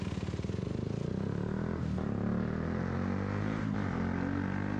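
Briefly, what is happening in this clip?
KTM Duke 125's single-cylinder engine running through an aftermarket Akrapovic-style short-can exhaust while ridden at low speed.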